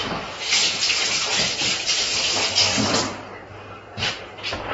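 Tap water running as hands are washed under it, starting a little under a second in and stopping about three seconds in. A few short knocks follow near the end.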